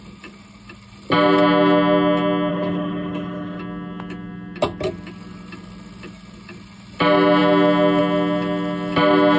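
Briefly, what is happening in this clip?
Old pendulum wall clock's striking train hammering its gong.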